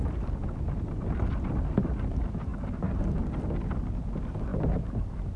Maasvlakte, Maasvlakte Rotterdam, Niederlande - the first grass at the artificial beach
two akg 411p contact microphones in the grass on the dune.
Nederland, European Union, 17 April